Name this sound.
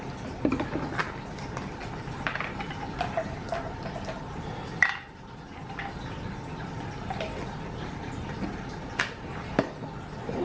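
cutlery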